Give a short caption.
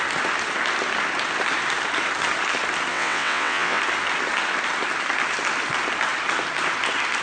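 Large audience applauding steadily, many people clapping at once in a standing ovation.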